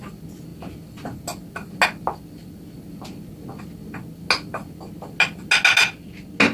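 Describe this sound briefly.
Kitchenware clinking and tapping: scattered sharp clicks and knocks of dishes and utensils.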